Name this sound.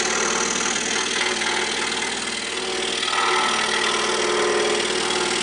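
scroll saw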